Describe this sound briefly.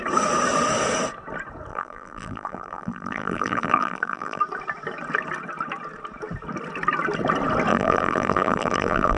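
Scuba regulator breathing underwater: four short hissing inhalations through the demand valve.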